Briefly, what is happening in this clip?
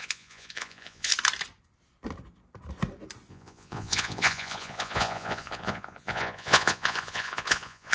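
Repositionable stickers being peeled off their plastic backing sheet and handled.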